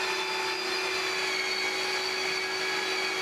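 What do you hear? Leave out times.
Dust-free drywall sanding.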